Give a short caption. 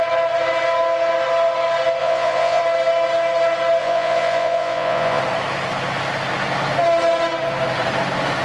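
Norfolk Southern PR43C diesel locomotive's multi-chime air horn blowing for a grade crossing.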